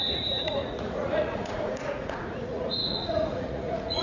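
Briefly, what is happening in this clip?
Wrestling shoes squeaking on the mat in short, high chirps several times as the wrestlers move and hand-fight, over indistinct voices echoing in a large gym.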